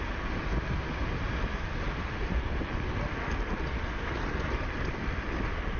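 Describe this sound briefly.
Wind buffeting the camera microphone and tyre rumble from an electric scooter riding along a city street, with car traffic around.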